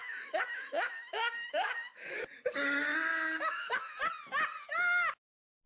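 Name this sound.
laughter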